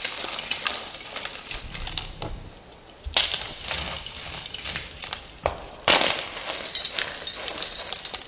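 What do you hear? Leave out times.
Blocks of gym chalk crushed in bare hands, crunching and crumbling into powder with a gritty crackle.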